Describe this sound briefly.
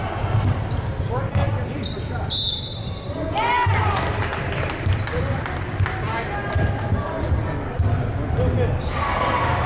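Sounds of a youth basketball game on a hardwood gym floor: a ball dribbling, sneakers squeaking, and players and spectators calling out.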